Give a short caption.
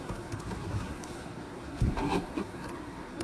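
Typing on a computer keyboard, a short line of text.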